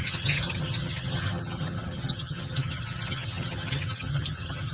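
Pull-down kitchen faucet sprayer running steadily, spraying cold water onto green kaong in a metal colander in the sink.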